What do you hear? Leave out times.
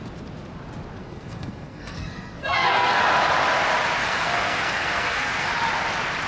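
A badminton rally.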